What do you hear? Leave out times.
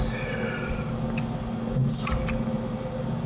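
A few scattered clicks of a computer mouse and keyboard over a faint steady hum.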